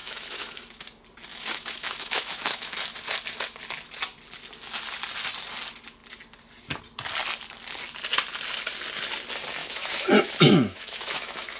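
Clear plastic wrap crinkling and rustling as it is cut open and pulled off a leather lighter pouch, in irregular spells with two short pauses. A short throat-clearing comes near the end.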